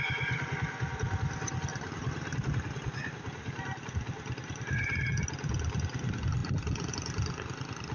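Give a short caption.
A small engine running steadily with a fast low throb.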